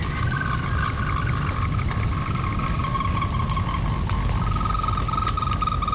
水上巷, 南投縣埔里鎮桃米里 - Frogs chirping
Prior to the recording and live sound of frogs
Zoom H2n MS+XY